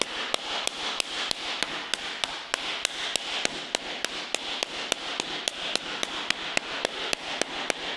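Flat hardwood slapper striking a sheet-metal panel that rests on a lead-shot bag, in a steady run of about four sharp slaps a second, each with a short metallic ring. The blows stretch the panel down into the bag, raising a crown in one direction.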